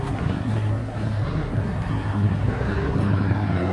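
Steady low hum of a running vehicle engine, with general street noise around it.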